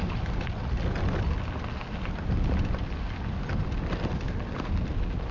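Wind buffeting the microphone while moving, a steady low rumbling rush with fine crackling throughout.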